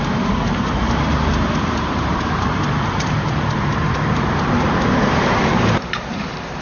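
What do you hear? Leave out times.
A small dog's claws tapping lightly and quickly on paving stones as it trots along on a leash, over a steady hum of street traffic.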